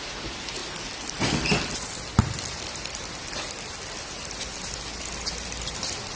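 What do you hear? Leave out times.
Basketball hitting the tiled court.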